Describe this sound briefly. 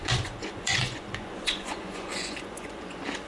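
Close-up chewing of a mouthful of pounded sator-bean and shrimp salad with raw vegetables.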